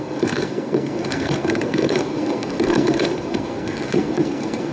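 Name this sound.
Rubik's cube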